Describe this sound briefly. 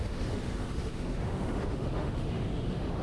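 Steady wind rush over the microphone from riding a TVS Apache 160 motorcycle at road speed, with its single-cylinder engine running underneath.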